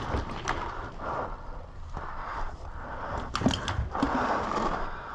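Scattered sharp pops of paintball markers firing, a few close together a little over halfway through, over the scuffing and rustling of a player moving on the field.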